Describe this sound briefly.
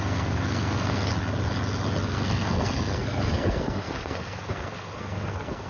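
Enstrom 280FX piston-engine helicopter in a low hover.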